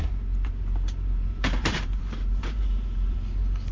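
Steady low rumble of a semi-truck's idling diesel engine heard inside the cab, with a few clicks and knocks of things being handled, the loudest a quick pair about two seconds in.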